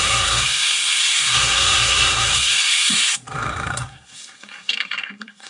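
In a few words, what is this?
airbrush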